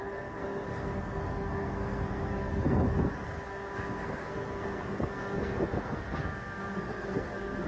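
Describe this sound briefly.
Ferry engine droning steadily, heard on board.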